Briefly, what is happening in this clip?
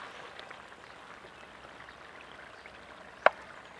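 Pork adobo in thick coconut-milk sauce simmering in a wok, a soft steady bubbling, with a few sharp clicks.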